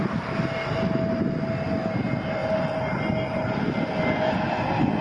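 Frontier Airbus A320 on landing approach passing low overhead with its jet engines throttled back. A steady, loud roar carries a thin whine, joined by a higher whine about two seconds in, both sinking slightly in pitch as the plane goes by.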